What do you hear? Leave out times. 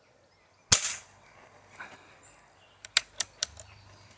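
Air Arms S400 pre-charged pneumatic air rifle firing a single shot through a chronograph.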